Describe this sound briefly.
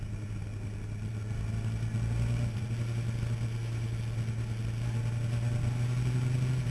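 Motorcycle engine dropping in pitch as it slows.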